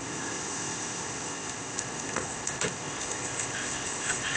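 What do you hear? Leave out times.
A few sharp knocks of a knife and cleaver against a wooden cutting board while raw meat is cut.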